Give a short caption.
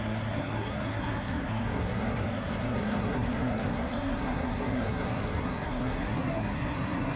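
Motorcycle engine pulling at road speed under heavy wind rush on the camera.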